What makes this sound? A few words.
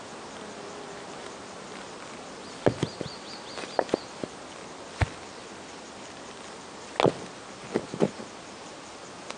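rocks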